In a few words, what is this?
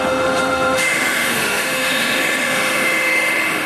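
thickness planer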